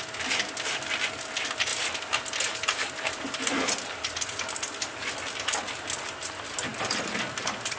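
Hot oil and fat crackling and sizzling on the skin of a roasting pork leg as it is brushed with oil. The sound is a dense run of many small pops, with a faint steady hum underneath.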